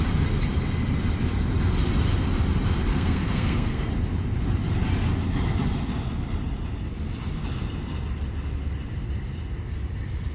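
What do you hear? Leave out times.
Double-stack intermodal freight cars rolling past on steel wheels: a steady heavy rumble.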